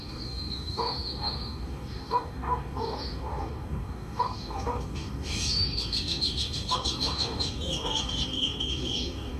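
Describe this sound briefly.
Small birds chirping in a dawn chorus, many short calls throughout.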